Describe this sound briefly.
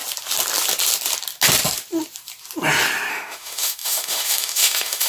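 A postal package being opened by hand: packaging crinkling, rustling and tearing.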